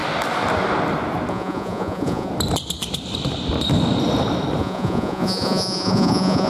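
Basketball bouncing on a hardwood gym floor as players run the court, in a reverberant hall. There is a cluster of sharp bounces about two and a half seconds in, and short high sneaker squeaks after it and near the end.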